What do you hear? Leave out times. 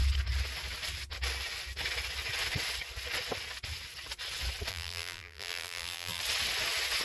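Hand wet sanding of the primed hull of a Yamaha GP1300R WaveRunner: a sanding pad scrubbing back and forth over the wet primer, heard as a steady scratchy hiss.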